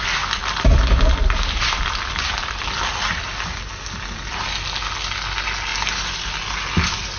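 Shrimp and pasta in a creamy sauce sizzling steadily in a frying pan as they are stirred with a silicone spatula, with a sharp knock about half a second in.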